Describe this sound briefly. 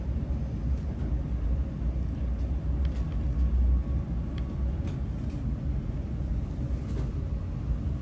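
Tram running along its line, heard from inside: a steady low rumble of wheels on rails.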